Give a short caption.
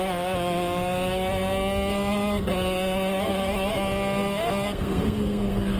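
Racing kart engine heard from on board at speed, its pitch wavering.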